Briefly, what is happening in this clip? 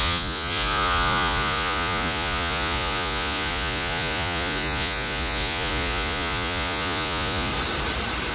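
Garden hose spray nozzle hissing steadily as a fine spray of water falls on bare soil.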